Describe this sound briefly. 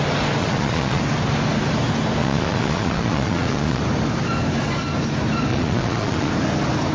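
A freight train of autorack cars rolling past with steady wheel and rail noise.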